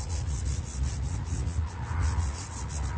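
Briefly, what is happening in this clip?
Cloth rag scrubbing a painted wall in quick repeated back-and-forth strokes, to rub crayon marks off the paint.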